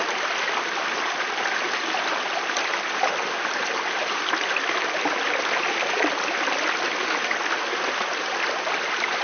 Streamlet/stream water
Recording of a streamlet in the countryside